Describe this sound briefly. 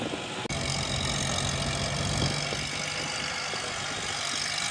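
Diesel tractor engines running steadily under load while pulling disc plows through wet paddy mud.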